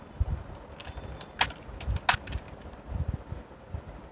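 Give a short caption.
Typing on a computer keyboard.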